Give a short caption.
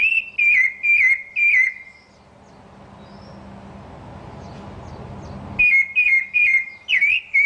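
Rufous-bellied thrush singing.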